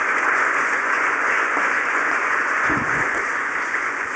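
Auditorium audience applauding, a steady wash of many hands clapping that slowly dies down.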